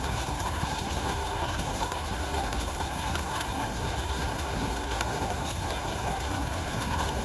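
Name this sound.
fountain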